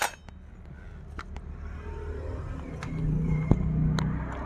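Work on a chainsaw cylinder while the decompression valve is being tightened: a short loud rush of noise at the start, then several sharp metal clicks, with a steady low hum coming in about three seconds in.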